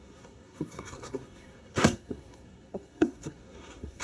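Cardboard parts boxes being handled and rubbed together inside a shipping carton, small scuffs and rustles with one louder sharp scrape about halfway through.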